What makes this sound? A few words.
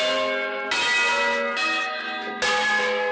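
church bell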